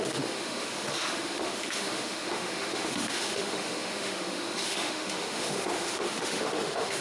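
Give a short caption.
Ragdoll kittens playing on a tile floor: irregular light knocks, taps and scuffs as they scramble about and bump their plastic and cardboard toys.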